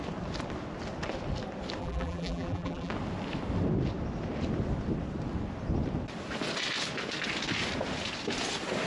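Footsteps of one person walking, faint and soft at first, then from about six seconds in louder, sharp steps on stone going through an arched stone doorway.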